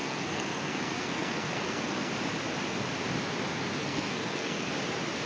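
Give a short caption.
Merced River whitewater rushing loudly over granite boulders, a steady full roar of cascading water.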